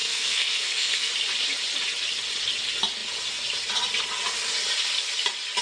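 Salmon fillets sizzling steadily in hot olive oil in a frying pan as they are turned over, with a few light clicks of the utensil against the pan.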